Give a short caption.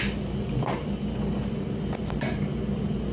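Scattered light clicks and clinks of a plate being handled, over a steady low hum.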